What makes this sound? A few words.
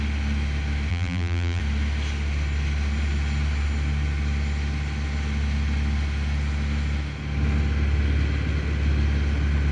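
boat engine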